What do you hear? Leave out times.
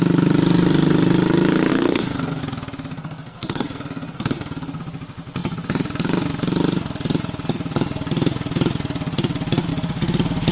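Predator 212 single-cylinder engine on a homemade mini chopper motorcycle running loud up close.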